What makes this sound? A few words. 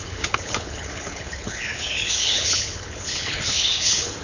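running water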